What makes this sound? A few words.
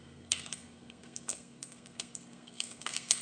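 packaging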